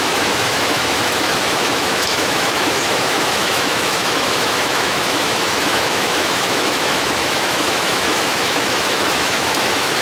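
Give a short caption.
Steady rain falling in a forest: an even hiss of drops, with the odd louder single drip standing out.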